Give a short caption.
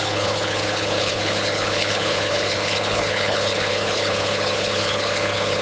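Diesel truck engine heard from inside the cab, running at steady revs under way.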